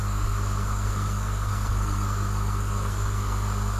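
Steady low electrical hum with a thin higher whine and hiss from the recording setup; nothing else happens.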